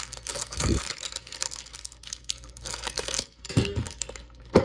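Thin clear plastic bag crinkling and rustling as it is pulled off a speed cube, with a few short low knocks of handling about a second in and again near the end.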